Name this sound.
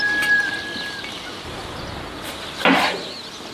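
knife chopping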